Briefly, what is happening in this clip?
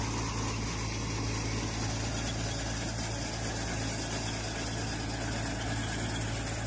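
Soybean threshing machine driven by a tractor, running steadily with a constant low engine hum and the noise of the threshing drum.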